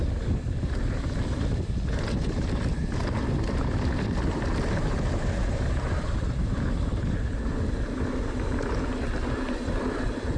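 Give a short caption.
Wind rushing over the microphone of a camera on a mountain bike rider speeding downhill, over the steady rumble of knobby tyres on a dirt trail, with scattered knocks from the bike over bumps.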